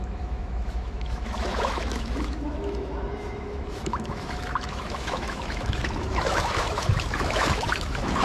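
River water running and splashing around a wading angler's legs, with a few louder surges of splashing, about a second in and again near the end.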